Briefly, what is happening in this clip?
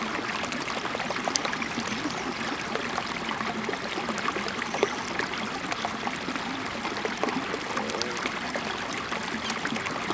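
Shallow rocky mountain stream flowing and trickling over stones, a steady, even wash of water.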